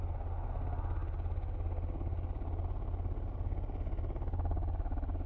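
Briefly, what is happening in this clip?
Sikorsky S-92A helicopter's twin turboshaft engines and main rotor running steadily with a fast, low rotor beat as it taxis and lifts into a low hover.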